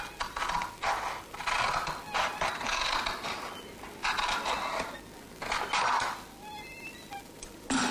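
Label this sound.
knocking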